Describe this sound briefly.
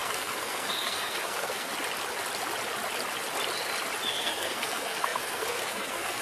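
Small, shallow mountain stream rippling and splashing over stones, a steady rush of water. A wild bird calls in the background with high notes.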